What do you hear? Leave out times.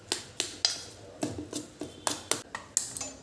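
Stainless-steel cookware and a spoon clinking: pans set down on a gas stove's burner grate and a spoon knocking and scraping against a steel bowl while mixing batter. About a dozen sharp, irregular clinks.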